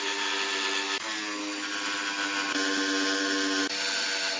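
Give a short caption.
Electric jigsaw cutting a curve through a thick softwood panel, its motor whine stepping to a new pitch several times.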